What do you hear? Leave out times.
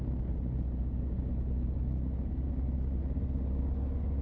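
Honda CB1300 Super Bol d'Or's inline-four engine running under way at cruising speed, mixed with wind and road noise.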